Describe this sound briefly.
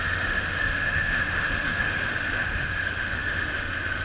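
Motorcycle engine running steadily while riding.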